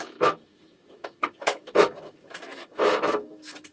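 A 14 ft Simms Super V fiberglass speedboat hull, hanging on ropes, is rolled over by hand and makes a run of irregular creaks, rubs and knocks as it shifts and turns.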